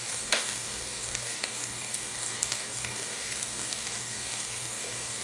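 Spinach sautéing in a frying pan, a steady sizzle with a faint low hum under it and a few light clicks and taps, the sharpest about half a second in.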